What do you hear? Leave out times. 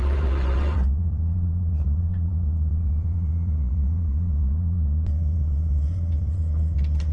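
The boat's diesel wing engine runs steadily at raised revs, around 1800 RPM, to power the hydraulic davit crane, giving a constant low hum.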